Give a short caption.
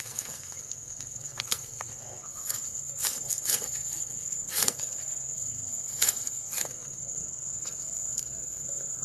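Insects trilling: one steady, unbroken high-pitched tone like a cricket's, with scattered sharp clicks and knocks over it.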